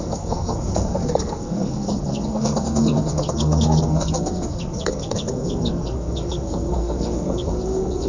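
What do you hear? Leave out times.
Chickens clucking, with birds chirping high and rapidly throughout.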